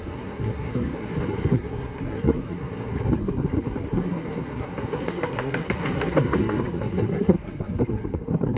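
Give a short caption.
Amtrak passenger train with silver Amfleet coaches passing close by.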